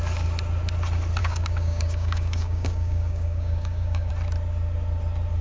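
Mazda MX-5 1.8 inline-four engine idling steadily, heard from inside the open cabin. Scattered light clicks sound over it in the first half.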